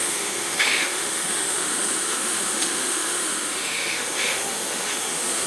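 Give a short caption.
Propane torch flame hissing steadily as it heats a copper wire splice for soldering.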